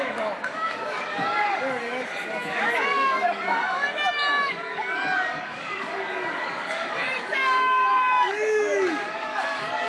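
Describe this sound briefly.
Crowd of spectators shouting and yelling encouragement at a wrestling match, many voices overlapping, with several long held yells.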